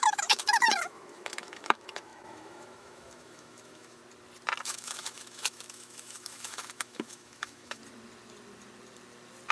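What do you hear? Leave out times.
Plastic shrink wrap on a K-pop CD album being slit with a box cutter and pulled off.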